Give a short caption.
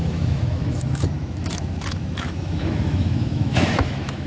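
A large knife slicing and chopping through a tuna on a thick wooden chopping block.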